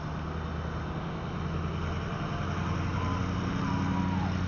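Motorcycle engine idling steadily, its note stepping up slightly about three seconds in.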